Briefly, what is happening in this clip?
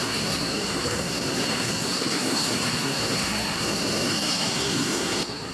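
F-15E Strike Eagle jet engines running on the ground, a steady noise topped by a high, steady turbine whine.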